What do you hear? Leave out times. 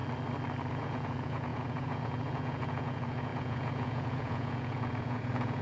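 Tarot 680 Pro hexacopter's brushless motors and propellers humming.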